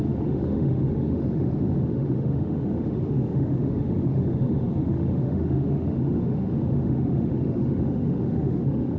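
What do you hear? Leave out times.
Steady cabin noise inside a Boeing 737-800 in flight: the CFM56-7B jet engines' drone and the rush of air over the fuselage, an even low hum with a few faint steady tones above it.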